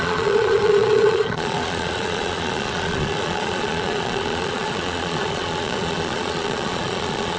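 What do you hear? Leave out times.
A few light metallic clicks as parts are handled.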